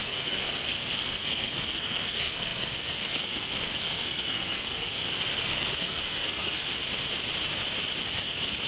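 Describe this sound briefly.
Loud, steady rush of a mountain creek's white water cascading over rocks at a small waterfall, with slight shifts in tone a few times.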